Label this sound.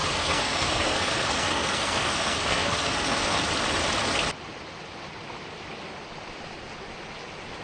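stream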